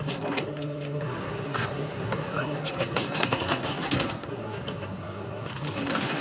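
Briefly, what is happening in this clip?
Crawler excavator travelling over gravel: the steel track links clank and rattle in irregular knocks over the steady hum of the engine and a constant whine.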